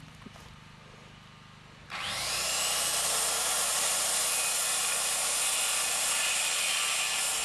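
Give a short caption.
Electric circular saw cutting into a wooden post.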